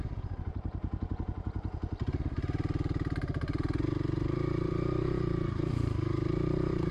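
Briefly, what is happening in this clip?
Hero Xpulse 200's single-cylinder motorcycle engine pulling at low revs, each firing pulse distinct.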